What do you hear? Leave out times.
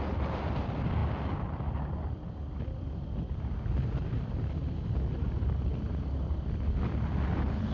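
Vehicle driving along a road: a steady low engine and road rumble.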